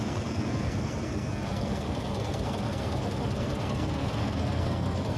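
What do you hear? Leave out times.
Truck diesel engine idling steadily.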